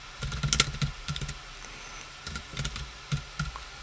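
Typing on a computer keyboard: a run of faint key clicks in two bursts, the second starting about two and a half seconds in.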